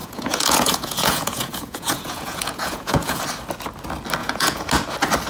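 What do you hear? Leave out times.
Perforated cardboard door of a cheese advent calendar being torn open by hand, with the plastic-wrapped cheese inside being handled.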